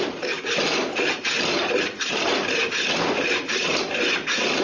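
A metal hand plane shaving a wooden handle blank held in a vise, in quick repeated strokes of about two a second, each a dry rasping hiss.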